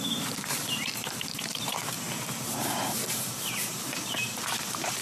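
Donkey cropping and chewing grass close by: a rapid series of crisp tearing and crunching clicks, busiest a half to one and a half seconds in.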